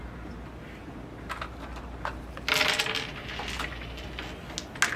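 Wooden crokinole discs clicking on the board: several sharp clicks, with a louder half-second burst of scraping noise about two and a half seconds in.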